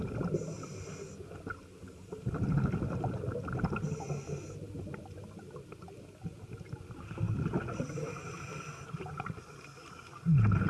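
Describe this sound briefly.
Scuba diver breathing through a regulator underwater.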